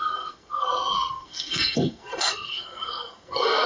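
A person settling at a kitchen table: short rasping scrapes, with two sharp knocks about two seconds in.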